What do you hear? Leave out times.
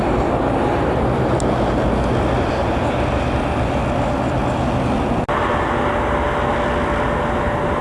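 Twin-turboprop ATR airliner at takeoff power, a steady propeller and engine drone as it rolls down the runway and climbs away.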